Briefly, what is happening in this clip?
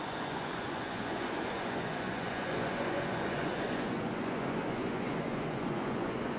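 Shonan Monorail suspended monorail train pulling out of the station.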